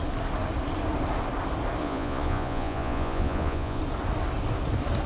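Wind buffeting the microphone of a rider on a moving bicycle: a steady, rough low rumble with a hiss over it.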